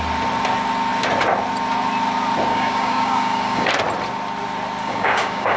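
A vehicle engine running steadily, with a steady high whine over it, and several sharp knocks and clanks, the loudest about three and a half seconds in.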